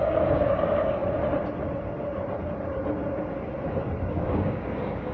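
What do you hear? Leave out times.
A Keisei Evening Liner electric train running at speed, heard from inside the passenger car.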